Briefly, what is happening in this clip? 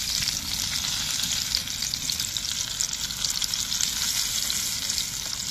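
Zucchini strips and yellow bell pepper slices sizzling in a cast-iron grill pan over a wood fire: a steady crackling frying hiss.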